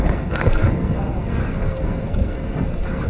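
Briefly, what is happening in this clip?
Wind buffeting a GoPro action camera's microphone while riding a fixed-gear bike, over a steady low rumble from the tyres on the road.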